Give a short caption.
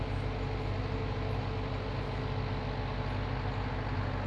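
Diesel engine of a Ponsse forestry machine running steadily and growing louder as the machine drives closer.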